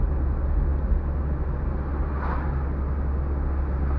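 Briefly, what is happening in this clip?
Steady low drone of a car's engine and tyres heard from inside the cabin while driving on an asphalt road.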